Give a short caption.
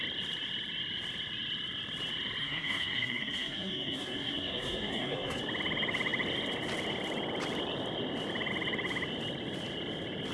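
Outdoor nature ambience: a steady high chirring chorus of insects.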